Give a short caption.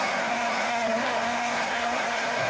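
Hand-held hair dryer running steadily, blowing on a Labrador retriever's wet coat after a bath.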